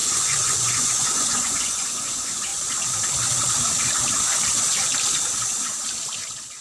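Kitchen tap running steadily into a basin of fish, with small splashes and clicks as the fish are rinsed and rubbed by hand.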